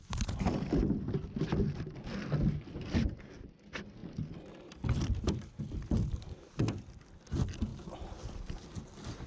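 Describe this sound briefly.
Fish being worked out of a gillnet on a boat's deck.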